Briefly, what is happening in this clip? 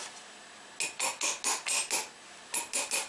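Steel bearing parts clinking against each other and the spindle as they are handled and set on a lathe spindle during reassembly.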